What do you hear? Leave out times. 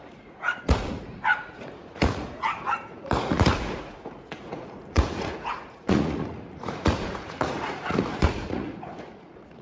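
Firecrackers bursting: an irregular run of about twenty sharp bangs, some in quick pairs.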